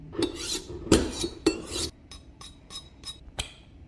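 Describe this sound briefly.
Steel kitchen knife blade scraped across sharpening stones in a series of rasping strokes.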